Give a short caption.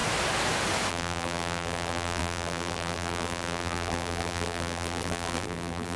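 Steady rush of wind over the microphone and water noise on the open deck of a moving river tour boat.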